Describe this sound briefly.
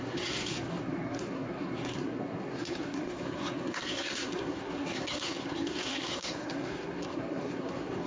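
Chinese cabbage leaves being dropped into a pot of hot broth: irregular soft splashes, leafy rustles and clicks.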